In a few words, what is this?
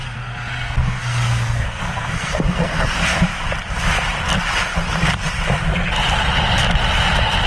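motorboat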